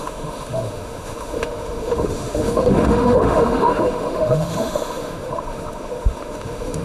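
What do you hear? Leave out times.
A scuba diver breathing through a regulator underwater.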